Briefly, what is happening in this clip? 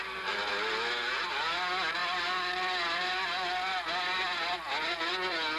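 Motocross bikes' engines revving up and down as riders race around the dirt track, picked up by a Super 8 sound camera's microphone, with a couple of brief dropouts.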